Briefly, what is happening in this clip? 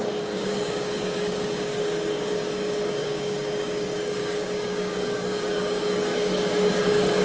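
Rikon bandsaw running in a woodshop, its blade just through a cut in a green log.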